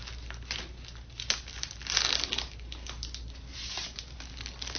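Crinkling and rustling of a sterile paper-and-plastic wrapper as an endotracheal stylet is drawn out of it, in irregular bursts, the loudest about two seconds in and again near four seconds.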